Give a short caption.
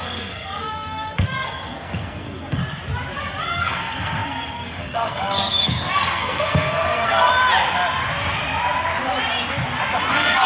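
Indoor volleyball rally: the ball is hit and bounces on the court amid shouting from players and spectators.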